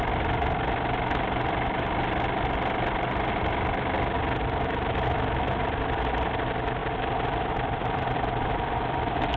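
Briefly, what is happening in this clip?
Motorcycle engine running steadily while riding, its note holding nearly even throughout, over a steady rush of road and wind noise.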